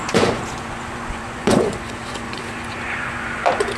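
Three sharp knocks of small metal rifle parts being handled and set down on a cardboard-covered bench, each over a second apart, with a faint steady hum behind them.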